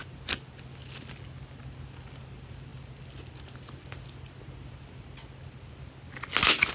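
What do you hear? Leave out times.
Glossy slime being squeezed out of a plastic bottle: scattered wet clicks and squelching pops with faint squeaky, wavering tones.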